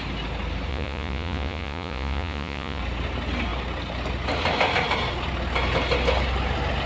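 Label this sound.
dump truck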